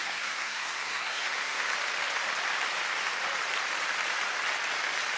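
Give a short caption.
Crowd applause: dense, steady clapping with no breaks.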